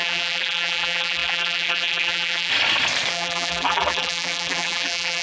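Catla fish heads sizzling steadily as they fry in hot vegetable oil in a steel wok. About three and a half seconds in come a few short metal clinks as the spatula lifts a fried head out into a steel bowl.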